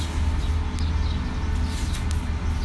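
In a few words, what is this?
background noise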